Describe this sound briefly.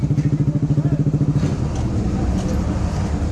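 Motorcycle engines idling close by.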